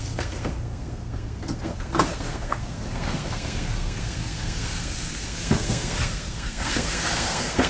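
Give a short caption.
Interior doors of a travel trailer being handled.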